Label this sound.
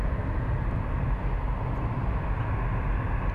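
jet airliner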